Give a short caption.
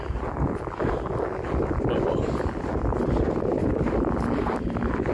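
Road traffic on a snowy street: a car passing through an intersection.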